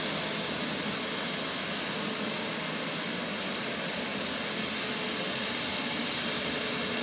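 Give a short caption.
Airbus A350-941's Rolls-Royce Trent XWB jet engines running at low ground power as the airliner rolls past, a steady rumble with a faint high whine.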